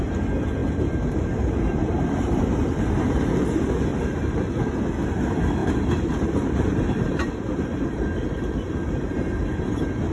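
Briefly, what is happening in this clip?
Freight train cars rolling past close by: a loud, steady rumble of steel wheels on rail, with a click now and then as wheels cross rail joints.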